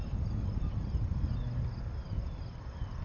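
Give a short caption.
Steady high-pitched drone of insects in summer grass, with gusts of low rumble from wind on the microphone.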